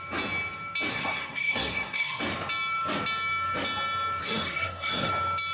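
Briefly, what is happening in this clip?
Reading 2102, a 4-8-4 Northern steam locomotive, chuffing under steam as it moves slowly.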